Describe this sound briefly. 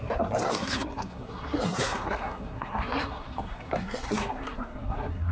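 Kayak paddle strokes.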